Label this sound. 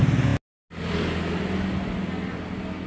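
traffic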